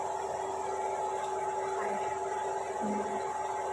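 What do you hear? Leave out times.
Steady electrical hum with a few constant tones held at an even level.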